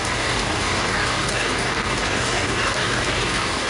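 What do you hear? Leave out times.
Chicken stew simmering in an enamelled cast-iron pot: a steady bubbling hiss with faint pops and a low hum underneath.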